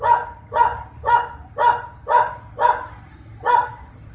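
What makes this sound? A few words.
dog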